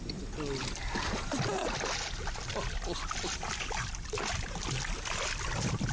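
Large largemouth bass thrashing at the surface beside a boat while hooked on a line, making a run of irregular splashes in the water.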